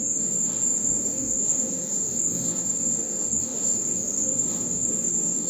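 A steady high-pitched insect trill, with faint crunchy chewing of a turon, a banana spring roll in a fried wrapper, beneath it.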